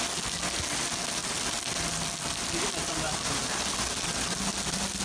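Steady rain falling on a swimming pool, a dense even patter of drops.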